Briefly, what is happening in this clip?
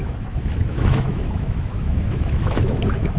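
Wind buffeting the microphone on a small boat at sea, a low, uneven rumble, with a few sharp knocks.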